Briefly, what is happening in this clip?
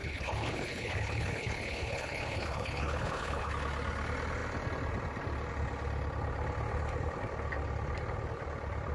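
JCB 3DX backhoe loader's diesel engine running.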